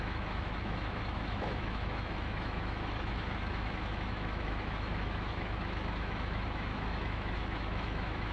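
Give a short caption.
Kashima Rinkai Railway diesel railcar pulling into the station, its rumble building as it comes in.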